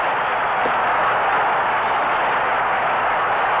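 Steady, even hiss-like noise on an old film soundtrack, with no distinct sounds standing out of it.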